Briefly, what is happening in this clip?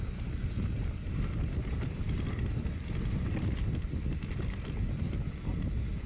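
Wind rumbling on the microphone while riding down a rough trail, with scattered knocks and rattles from going over rough ground.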